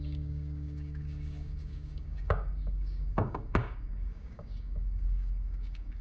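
Metal hand tools set down on a wooden workbench, three sharp knocks a little under two and a half to three and a half seconds in, with soft rubbing of a cloth shop rag wiping the tools.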